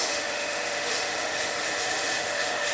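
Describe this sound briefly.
BTALI BT 1100 electric pressure washer running steadily under load, its motor and pump giving a steady whine. Over the whine is the hiss of the narrow red-nozzle jet striking concrete and blasting off loose cement.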